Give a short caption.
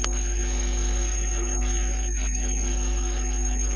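Steady electrical mains hum with a thin high whine over it, with no speech.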